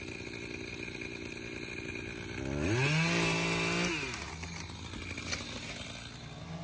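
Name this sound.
chainsaw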